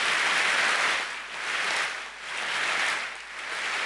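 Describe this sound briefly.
Audience applause in a large hall, swelling and fading in about four waves.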